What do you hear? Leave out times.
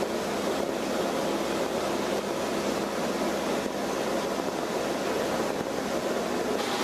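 Steady engine and propeller drone of a light aircraft heard from inside its cabin in flight.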